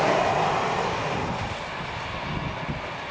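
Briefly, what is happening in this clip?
Passenger train's coaches rolling past: a steady rumble of steel wheels on rail with some clickety-clack.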